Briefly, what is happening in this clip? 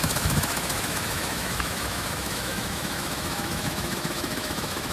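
Water cascading steadily over the edge of a long ornamental pool into a shallow channel below.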